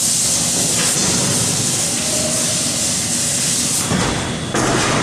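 A board eraser rubbing across a chalkboard: a steady scrubbing hiss, briefly louder near the end.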